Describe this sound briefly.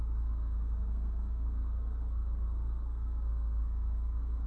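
Steady low rumble of a car engine heard inside the cabin through a dashcam, with two short clicks late on.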